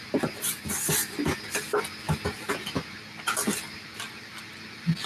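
A hand rummaging through a clear plastic tub of foil blind-bag packets: a string of irregular knocks, clicks and crinkles.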